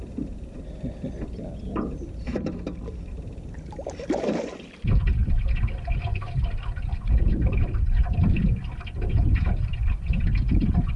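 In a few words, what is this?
wind noise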